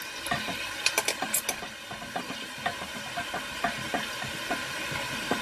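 Diced onions sizzling in hot cooking oil in a pot, stirred with a silicone spatula that scrapes and taps the pot in short, irregular clicks over the steady hiss of the frying.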